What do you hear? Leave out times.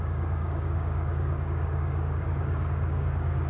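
Diesel locomotives of an approaching freight train, heard as a steady low engine rumble that grows slowly louder as they draw nearer.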